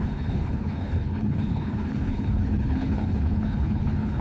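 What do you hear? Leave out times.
Road traffic on a village street.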